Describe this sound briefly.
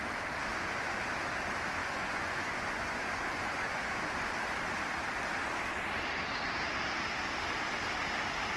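Shallow mountain stream rushing over rocks, a steady unbroken rush of white water.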